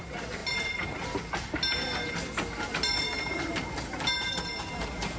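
Steam locomotive of the Disneyland Railroad rolling slowly into a station with a low rumble, its bell ringing about once a second.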